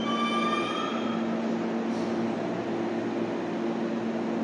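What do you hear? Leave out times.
Osaka Metro Sakaisuji Line subway train moving at the station platform.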